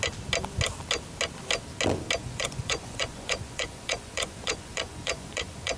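Quiz-show countdown clock ticking evenly, about three ticks a second, while the team's answer time runs.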